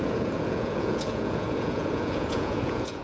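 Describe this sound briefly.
Class 33 'Crompton' diesel-electric locomotive's Sulzer eight-cylinder engine running steadily as the locomotive moves past and away, with a few sharp clicks from the wheels and track.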